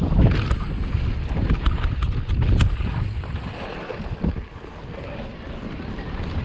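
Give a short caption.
Wind buffeting the microphone and tyres rolling over a dirt trail as an electric mountain bike descends, with its frame and parts rattling and knocking over bumps; sharp knocks come through.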